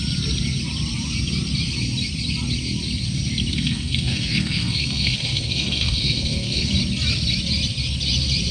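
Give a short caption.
Dense, high-pitched twittering of a large flock of swiftlets hawking for insects over the rice fields.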